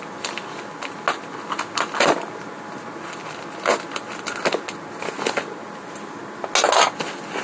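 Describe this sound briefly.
A plastic padded mailer and bubble wrap crinkling and tearing as the package is pulled open by hand, in irregular sharp crackles.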